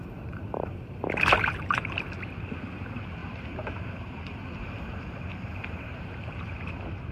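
A croaker grunts briefly in the hand, then the fish is let go and drops into the water with a short splash. A faint steady high buzz runs underneath.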